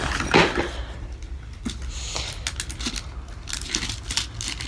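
A box and its packaging being opened by hand: one sharp crack about half a second in, then faint rustling and small clicks as it is pulled open.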